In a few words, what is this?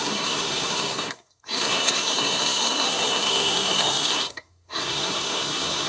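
RC truck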